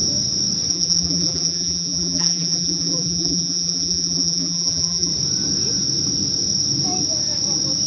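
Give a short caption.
Night insects calling in a steady, unbroken high-pitched chorus, over low steady background noise.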